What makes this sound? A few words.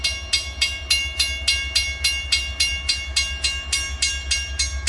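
train horn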